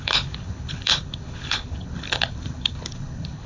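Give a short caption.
Whittling knife cutting into a small wooden blank, giving sharp clicks and snaps as the blade bites and chips break away.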